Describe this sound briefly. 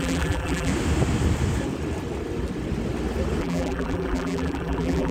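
Large rooftop HVAC units running.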